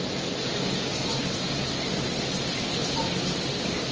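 A hot shower running: a steady spray of water falling onto the shower floor.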